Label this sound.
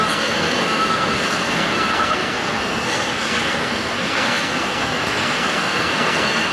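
freight train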